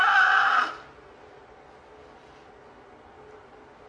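A woman's short, strained cry, about a second long, as she yanks a wig down over her hair.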